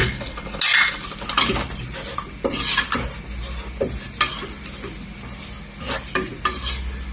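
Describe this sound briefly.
A wooden spoon stirs sauce in an aluminium pot, with scattered sharp knocks against the pot's metal sides.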